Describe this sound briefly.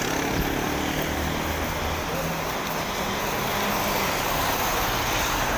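Steady road traffic noise: vehicle engines running.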